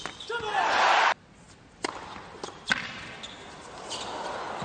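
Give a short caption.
Tennis ball struck by rackets and bouncing on an indoor hard court in rallies, a string of sharp pops.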